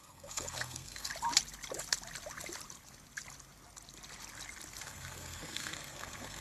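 Muscovy ducks bathing and dabbling their bills in a shallow puddle: water splashing, dribbling and spattering, with a sharp splash about one and a half seconds in.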